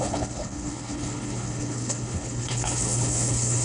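Two quick clicks of the power button about three-quarters of the way in, then the Feel Life Mini-Air 360 portable mesh nebulizer runs with a faint steady high hiss and a low hum as it starts putting out mist.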